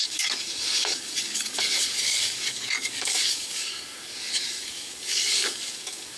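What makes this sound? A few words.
ratchet wrench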